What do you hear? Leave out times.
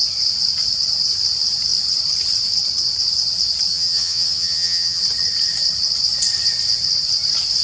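Steady, loud, high-pitched drone of an insect chorus in the forest canopy, holding one even pitch without a break.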